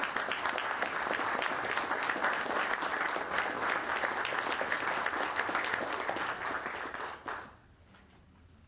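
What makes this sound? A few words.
applause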